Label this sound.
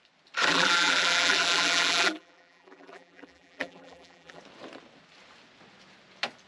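impact driver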